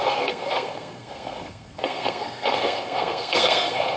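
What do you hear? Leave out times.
Metal palette knife scraping as it spreads a thin layer of cream across the top of a cake, in short strokes with pauses between, with a few sharp clicks of metal tapping.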